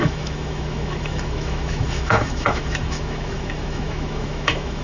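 A few sharp clicks of metal reel parts knocking as hands work at the stuck side plate of an old baitcasting reel, three in all with the first the loudest, over a steady low hum.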